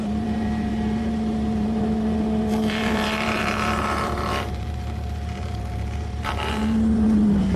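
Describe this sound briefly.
Table saw fitted with a molding head cutter.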